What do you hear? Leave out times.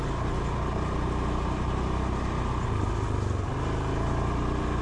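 Honda CRF450RL's single-cylinder four-stroke engine running steadily as the dirt bike rides through a shallow creek and onto a dirt trail.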